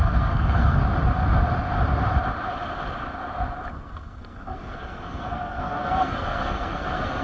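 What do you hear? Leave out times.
Airflow rushing over the microphone of a paraglider pilot's camera in flight.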